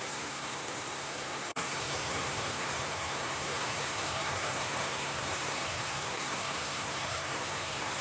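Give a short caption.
Horizontal band sawmill powered by a 16 HP engine, running steadily under load as its band blade cuts through a hard teak log: a constant engine hum under an even high hiss.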